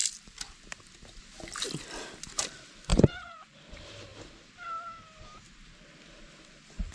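A cat meowing twice: a short meow just after three seconds in, then a longer, steadier one about five seconds in. Water splashes out of steel food bowls being tipped onto grass, and there is a sharp thump just after three seconds.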